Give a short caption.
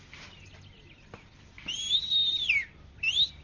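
Birds chirping with short, faint calls.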